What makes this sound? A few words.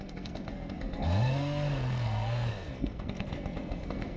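chainsaw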